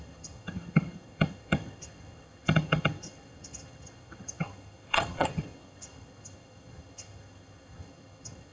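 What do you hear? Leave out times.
Rustling and clicking of trading cards being handled and sorted.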